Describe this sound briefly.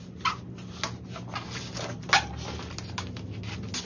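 Scattered rustling, tearing and crinkling handling noises with many small clicks, over a steady low hum: hands at work on a road bike build.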